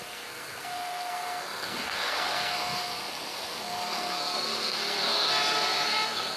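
A level-crossing warning bell sounds one repeated tone about every second and a half. Over it, a diesel-hauled passenger train crossing a steel bridge grows louder, loudest about four and a half to five and a half seconds in.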